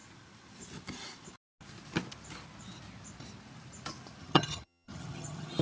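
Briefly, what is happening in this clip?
Steel cleaver chopping lemongrass and a lime on a wooden chopping block: a series of sharp knocks.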